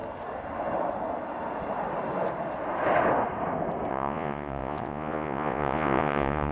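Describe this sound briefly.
Jet airliner engines: the loud roar of a rear-engined MD-80-series jet climbing out after takeoff, broken off by several abrupt cuts.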